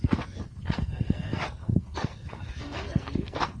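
Footsteps on a wet gravel and mud track, irregular steps a few per second.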